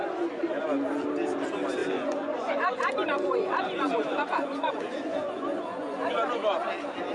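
Chatter of a small crowd: many people talking at once, their voices overlapping so that no single speaker stands out.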